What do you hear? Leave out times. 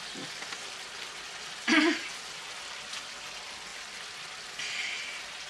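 Chicken liver and onions in sour cream sizzling in a frying pan.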